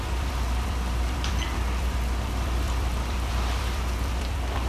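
Garlic butter and chicken broth sauce simmering in a skillet: a steady light sizzle over a low hum, with a faint click about one and a half seconds in.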